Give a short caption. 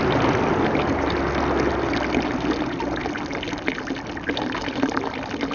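Steady trickling of running water. A vehicle passes on the road.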